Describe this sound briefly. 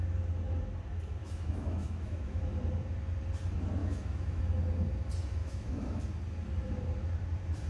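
Paper core cutting machine running: a steady low motor hum.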